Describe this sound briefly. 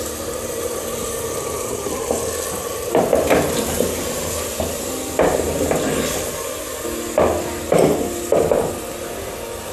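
Dove meat, onions and tomatoes sizzling as they fry in a clay pot, with a steady hiss.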